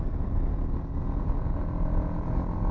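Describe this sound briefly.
Sport motorcycle's engine running under acceleration as the bike picks up speed, with heavy wind rumble on the microphone.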